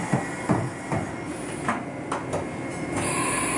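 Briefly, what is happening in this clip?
Machine-shop background noise.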